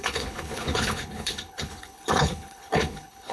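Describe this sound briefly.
Freshly CNC-cut half-inch birch plywood parts being pulled from the sheet and handled: irregular wooden knocks and clatter, several of them loud.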